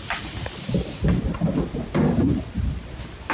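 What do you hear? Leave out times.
Scattered light clicks and soft knocks of handling and movement on a hardwood floor.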